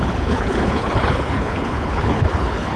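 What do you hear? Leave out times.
Wind buffeting the microphone over sea waves washing against shoreline rocks, a steady rumbling hiss.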